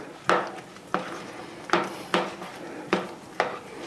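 A utensil clinking and scraping against the side of a dish as food is stirred, in short knocks about two a second.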